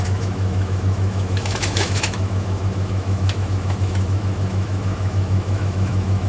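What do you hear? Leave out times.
Instant noodles simmering in a steaming pot, with light clicks and scrapes as wooden chopsticks stir and lift the noodles against the pan, over a steady low hum.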